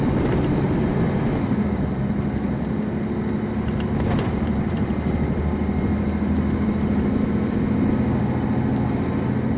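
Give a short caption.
Detroit Diesel Series 60 engine of a 2002 MCI D4500 coach, heard on board, idling steadily.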